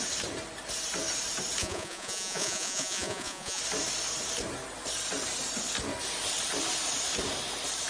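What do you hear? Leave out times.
Rotary bottle-cap liner inserting machine running.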